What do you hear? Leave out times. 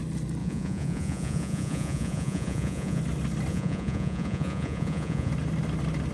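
Rice combine harvester's engine running steadily at raised revs while cutting rice, a continuous drone with a strong low hum.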